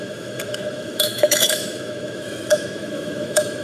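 Small plastic ladybug-shaped slime tub being opened: a quick cluster of sharp plastic clicks as the lid comes off, then two more single sharp clicks as fingers handle the clear tub.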